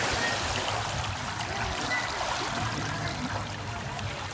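Swimming-pool water sloshing and trickling as it settles after a splash, slowly fading.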